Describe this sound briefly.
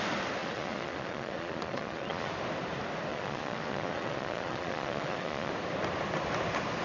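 Ocean surf and wind on the microphone.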